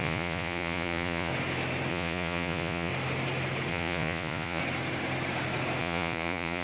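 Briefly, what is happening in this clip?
John Deere 5075 4WD tractor's diesel engine running steadily with a constant low hum while the tractor moves.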